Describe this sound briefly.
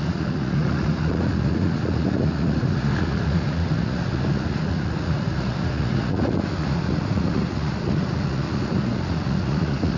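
Passenger ferry under way: a steady low engine drone under the rush of its propeller wake.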